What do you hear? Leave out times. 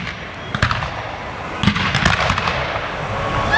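Fireworks display.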